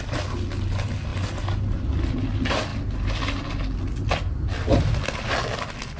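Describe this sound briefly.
Bubble wrap crinkling and rustling as it is handled and a plastic box is slid out of it, with scattered sharp crackles and clicks.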